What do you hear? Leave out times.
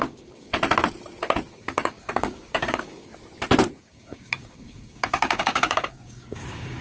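Wood-carving chisel being tapped into wood with a mallet.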